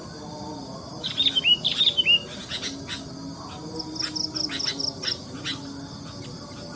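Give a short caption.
Sooty-headed bulbul calls.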